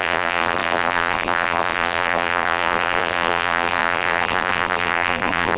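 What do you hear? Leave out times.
Audience applauding.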